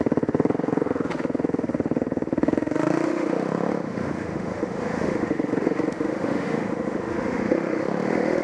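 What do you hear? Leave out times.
Dirt bike engine heard from the rider's seat, its revs rising and falling again and again with the throttle on a slow trail ride.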